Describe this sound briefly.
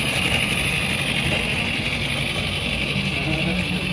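Live-steam model Climax geared locomotive running with a steady hiss of steam over a faint low hum.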